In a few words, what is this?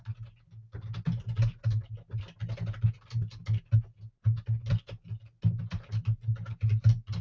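computer keyboard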